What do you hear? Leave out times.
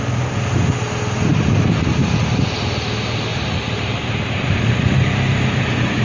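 Single-cylinder engine of a Yamaha XTZ 250 Ténéré motorcycle idling steadily.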